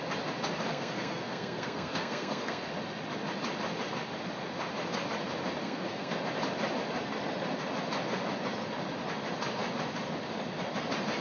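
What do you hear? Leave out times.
Freight cars of a CSX mixed freight train passing at speed, a steady noise of steel wheels on the rails.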